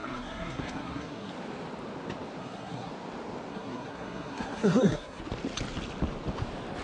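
Steady rush of a fast river running over rocky riffles, with wind on the microphone. About four and a half seconds in there is a brief loud burst, followed by a few light knocks.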